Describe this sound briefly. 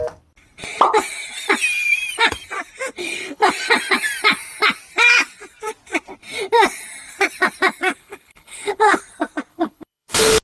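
A telephone handset clicks down on its base among a few short telephone tones.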